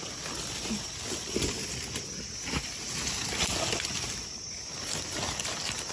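Dry leaf litter and twigs rustling and crackling as hands push through forest-floor undergrowth, with one sharp click a little past halfway.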